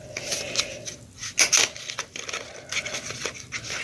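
Small white paperboard product box being handled and opened by hand: short scrapes, rustles and tearing of cardboard, the loudest about one and a half seconds in.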